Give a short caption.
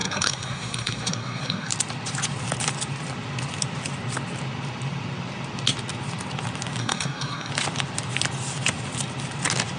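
Clear plastic binder sleeves crinkling and rustling as photocards and prints are slid into the pockets and pages are turned.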